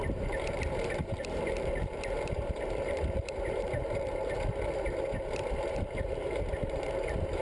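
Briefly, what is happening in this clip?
Riding noise of a bicycle on an asphalt road, picked up by a camera mounted on the bike: a steady rushing noise with frequent small knocks and rattles.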